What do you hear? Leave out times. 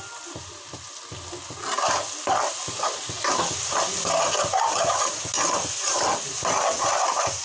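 Eggs and chopped vegetables frying in oil in a metal wok-style pan, sizzling.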